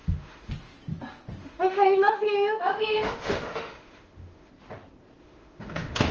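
A few light knocks and household clatter, like cupboards being handled, then a voice for about a second and some rustling; near the end a sharp click as a door is opened.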